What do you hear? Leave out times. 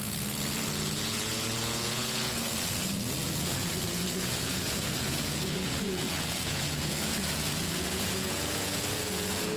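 Several four-cylinder demolition derby cars' engines running and revving at once, their pitches rising and falling against one another as the cars push and spin their wheels.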